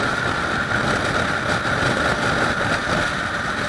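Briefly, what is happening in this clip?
Kawasaki ER-6f parallel-twin engine running as the motorcycle is ridden along the road, mixed with wind rushing over the camera.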